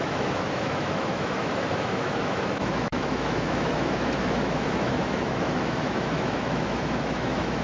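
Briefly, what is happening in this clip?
Steady rushing noise of a fish-processing line, machinery and running water spraying over conveyors and chutes together.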